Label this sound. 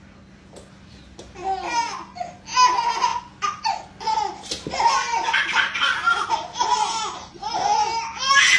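baby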